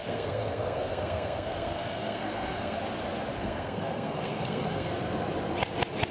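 Airsoft rifles firing: a quick string of about half a dozen shots near the start and another about five and a half seconds in, each string at roughly six or seven shots a second, with a steady rushing noise between them.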